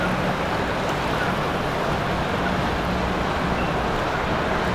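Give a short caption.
Vanquish VQ48 DC motorboat's engine running with a steady low hum as the boat cruises slowly past, over water wash and wind on the microphone.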